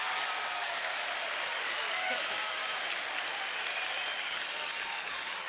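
Large audience applauding, with laughter and scattered voices through it, tapering off slightly near the end.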